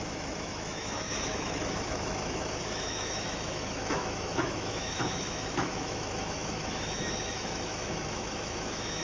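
Forklift engine running steadily, with four short knocks over about two seconds a little before halfway as wooden cable drums are handled onto the forks.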